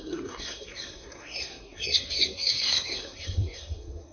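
Small birds chirping: many short, quick chirps that drop in pitch, busiest about two to three seconds in.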